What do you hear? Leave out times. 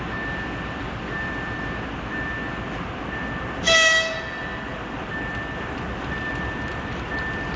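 Two-section 2TE116 diesel locomotive passing with a freight train, its engines a steady rumble.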